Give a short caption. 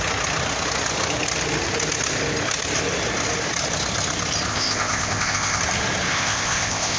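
Vintage farm tractors driving slowly past one after another, their diesel engines running with a knocking beat.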